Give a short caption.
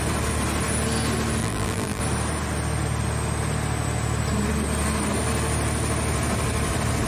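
Gasoline engine of a mobile car-scrap baler running steadily under load, driving the hydraulic press as its lids open and close.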